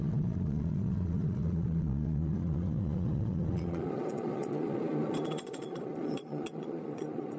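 A steady low machine rumble with a constant hum. About halfway through it gives way to a higher, quieter hum and a few light metallic clinks as cast brass water-pump impellers are handled.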